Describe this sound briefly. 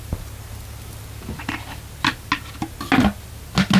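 Scattered light clicks and crinkles of small handling noises, with no vacuum running.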